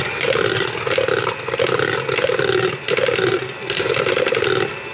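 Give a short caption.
Electric hand mixer running, its twin wire beaters creaming margarine and egg yolk in a bowl.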